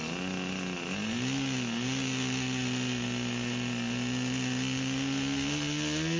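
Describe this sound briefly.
O.S. Max 25 FP two-stroke glow-plug model aircraft engine running with its propeller spinning.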